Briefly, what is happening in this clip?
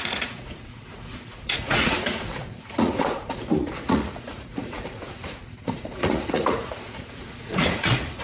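Handling noises: clothing rustling and a few scattered knocks and creaks as a man gets up from a folding chair and a puppy shifts about on a plastic placeboard.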